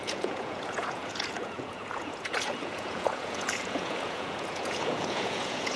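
Water washing and lapping around a sea kayak being paddled in swell, with scattered small splashes and drips from the paddle.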